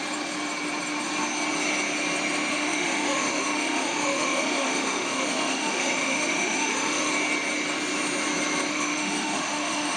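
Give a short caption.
Angeli AV-TZ vertical rotary wire coiler running and winding thin wire: a steady mechanical whir with several constant tones.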